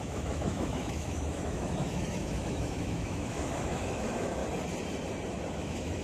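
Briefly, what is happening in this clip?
Freight cars of a mixed freight train rolling past close by: a steady rumble and clatter of steel wheels over the rails.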